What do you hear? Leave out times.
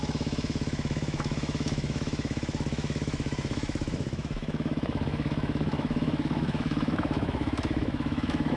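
Off-road vehicle engine running steadily while riding a rough trail.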